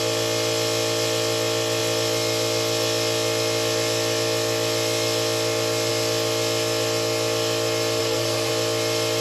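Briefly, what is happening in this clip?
An airbrush compressor's motor runs with a steady hum under the hiss of air from an airbrush spraying paint onto a plastic model part.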